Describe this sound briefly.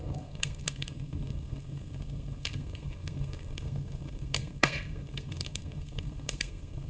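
Wood fire burning in a fireplace.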